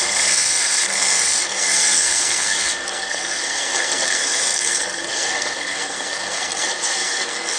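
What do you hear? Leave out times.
A gouge cutting the inside of a spinning jacaranda bowl on a wood lathe: a continuous hiss of shavings being cut, broken by frequent short catches and gaps as the tool moves across the wood. A steady high whine from the running lathe sits underneath.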